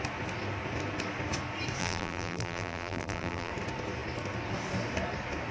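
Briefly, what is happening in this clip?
Small magnetic balls clicking together as they are handled and set onto the model, a few scattered faint clicks over a steady hiss.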